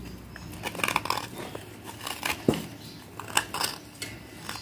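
A thin metal knife blade scraping the surface of a water-soaked lump of soft black clay, in short, irregular strokes that shave off the outer layer.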